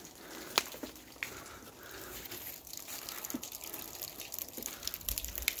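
A small stream trickling steadily, with a few light clicks on top.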